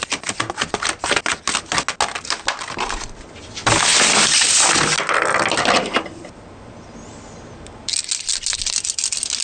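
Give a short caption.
Paper and card being handled and torn.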